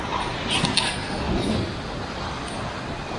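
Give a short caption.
Beach ambience: a steady rush of surf and wind noise.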